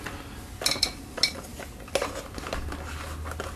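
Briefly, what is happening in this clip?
Irregular clicks, taps and small knocks of hands handling guitar pedals and power cables on a pedalboard, as the excess cable is pulled back and parts are seated.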